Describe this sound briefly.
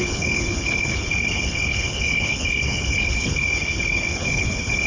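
Evening insect chorus: a steady, fast-pulsed trill.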